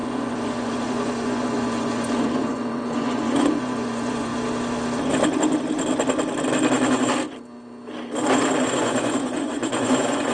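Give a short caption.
Drill press driving a step bit through quarter-inch-wall steel tubing.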